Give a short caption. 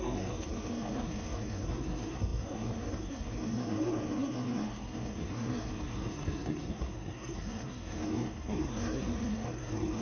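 Enduro motorcycle engine being ridden off-road, its pitch rising and falling over and over as the throttle is opened and shut.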